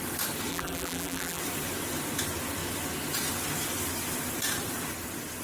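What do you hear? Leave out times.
Metal spatula stirring chicken livers and gizzards in chili sauce in a steel wok, with a steady sizzle and frequent irregular clicks of the spatula against the wok.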